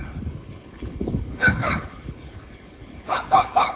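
A dog barking excitedly in short, high yaps: two about one and a half seconds in, then a quick run of four near the end.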